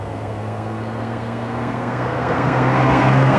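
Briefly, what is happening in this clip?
British Rail mainline diesel locomotive hauling freight, its engine running under power with exhaust smoke showing, together with wheel noise on the rails.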